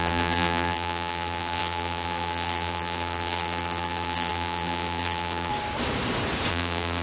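Detergent bottling-line machinery running: a steady hiss and hum with a steady whine, and faint hissing pulses a little under once a second. The sound shifts about a second in, and again about six seconds in, when the whine drops out.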